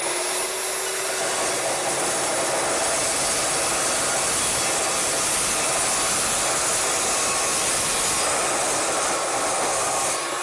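DeWalt DW872 metal cutting chop saw with a 355 mm tungsten-carbide-tipped blade cutting through a metal tube: a loud, steady cutting noise over a high whine from the blade and motor. The whine climbs to full speed in the first second, and near the end it rises briefly and then begins to fall as the cut finishes.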